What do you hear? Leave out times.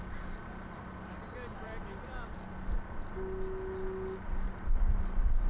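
Wind buffeting the microphone in gusts, under a faint steady hum.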